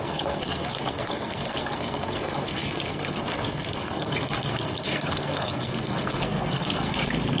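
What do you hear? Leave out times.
A small tabletop rock fountain running: a thin stream of water pours steadily from the top stone into its basin, a continuous splashing trickle.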